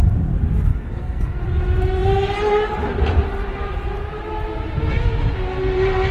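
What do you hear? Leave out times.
A Ferrari race car's engine heard at some distance.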